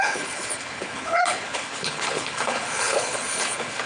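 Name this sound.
cat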